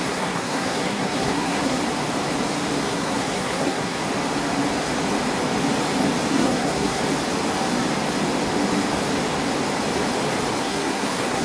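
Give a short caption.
Passenger train coaches rolling past along the platform as the train departs, a steady noise of wheels on rails that holds at an even level throughout.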